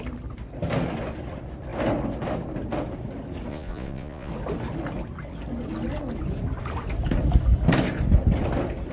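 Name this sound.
water sloshing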